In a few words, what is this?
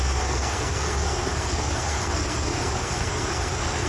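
stream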